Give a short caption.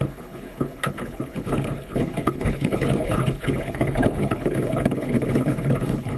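Iceboat runners rumbling and chattering over snow-dusted lake ice as the boat slides along, with a steady low hum and many small clicks and knocks through the hull.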